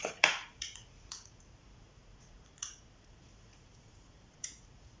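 Sharp plastic clicks and taps from handling a smartwatch and its magnetic charger: a quick cluster in the first second and a half, then single clicks near the middle and toward the end.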